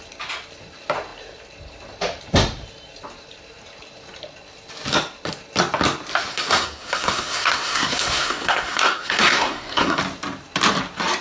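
Hotpoint WMFUG 942 washing machine drum turning a wet load with water in it. Irregular knocks and clicks come sparsely at first, then thick and fast from about halfway.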